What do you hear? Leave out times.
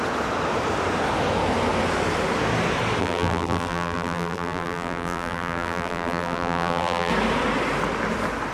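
Road traffic on a town street: cars passing one after another, each a swell of tyre and engine noise that rises and fades.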